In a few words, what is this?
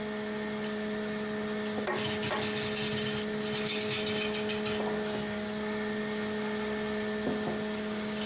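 wood lathe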